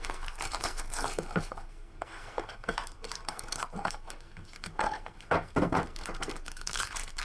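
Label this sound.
foil wrapper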